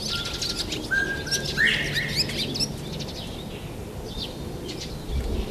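Northern bobwhite whistling its call: two level whistled notes, then a sharply rising one about two seconds in, with scattered higher chirps around it.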